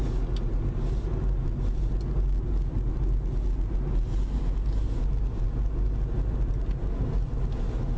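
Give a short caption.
Steady engine and tyre rumble of a car driving, heard from inside the cabin.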